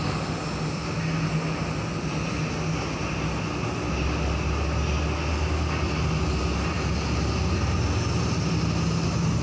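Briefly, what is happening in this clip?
Steady low drone of a ship's engines and thrusters as the vessel manoeuvres out of a dry dock.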